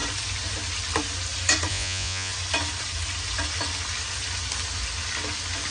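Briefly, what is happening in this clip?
Meat frying in hot oil with a steady sizzle, and scattered light clicks of metal tongs turning the pieces against the pot.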